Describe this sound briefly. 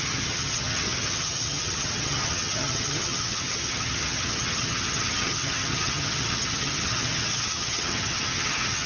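Steady, even hiss of a paint spray booth while a compressed-air spray gun sprays clear lacquer.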